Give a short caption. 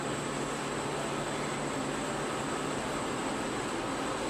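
PVC rotational molding machine running: a steady, loud mechanical drone with a constant low hum as the mold frame turns.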